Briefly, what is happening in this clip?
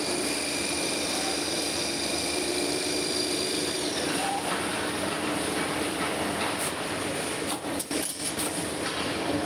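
Copper tube cutting and end-forming machine running.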